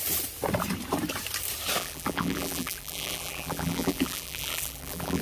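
Small, irregular splashes and drips in shallow muddy stream water.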